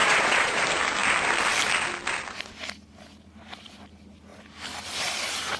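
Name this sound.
applause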